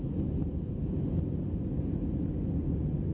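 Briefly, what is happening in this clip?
Steady cabin noise of an Airbus A320 in flight, heard inside the cabin: an even low rumble of engines and airflow that stays the same throughout.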